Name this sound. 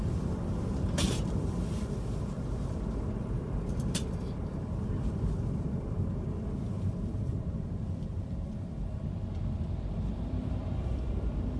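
car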